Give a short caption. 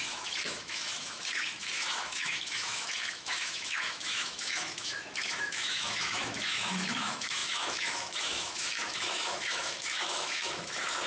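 Milk squirting from a cow's teats into a steel pail of frothy milk, hand-milked in a quick, continuous run of splashing streams.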